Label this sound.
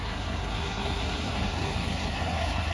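truck engine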